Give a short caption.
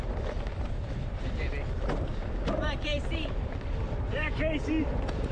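Steady wind rumble on the microphone of a camera riding on a mountain bike at race speed, mixed with the rolling noise of knobby tyres on gravel and grass.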